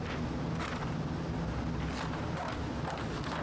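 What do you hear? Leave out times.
Scissors slicing through a long sheet of pink butcher paper, with the stiff paper crackling and rustling in many quick, sharp snaps throughout. A steady low hum runs underneath.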